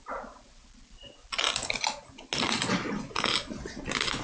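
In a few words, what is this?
rustling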